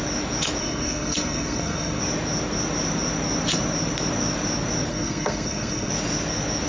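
A cricket trilling steadily in a continuous high-pitched trill, over a faint low hum, with several sharp clicks scattered through.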